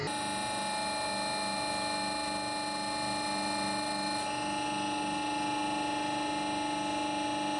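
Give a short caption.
Hydraulic press's pump motor running with a steady whine and hum.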